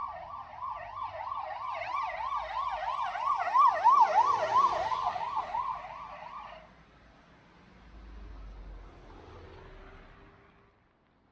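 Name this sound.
siren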